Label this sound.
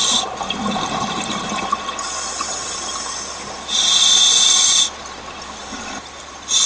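scuba bubbles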